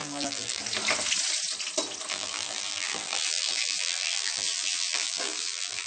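Hot oil sizzling and crackling in an aluminium kadai as green chillies and spice seeds fry, stirred with a metal spatula. The sizzle grows a little louder partway through.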